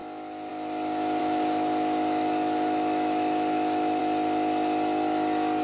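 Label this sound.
air compressor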